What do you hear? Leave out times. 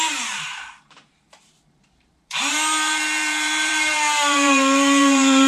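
Small handheld electric power tool cutting into a hardened cast sock, its motor whining steadily. It runs, stops for a moment and starts again, its pitch dropping briefly under load soon after.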